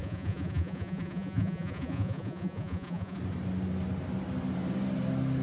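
Street traffic: a motor vehicle's engine running close by with a steady low drone, growing louder near the end.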